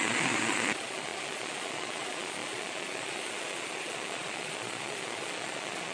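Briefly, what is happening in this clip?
Creek water rushing over rocks, a steady rush of noise.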